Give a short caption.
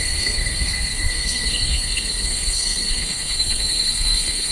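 Steady insect chorus, several high, level drones going on together, with a few short bird chirps over it and a faint low rumble.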